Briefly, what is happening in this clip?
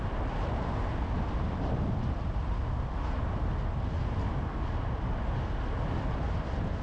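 Steady road and wind noise of a car driving, a low, even rumble with no changes.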